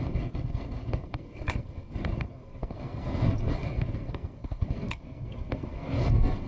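Wind buffeting the microphone, with rustling and a few sharp clicks from handling the fishing rod and reel, and a heavy low thump about six seconds in.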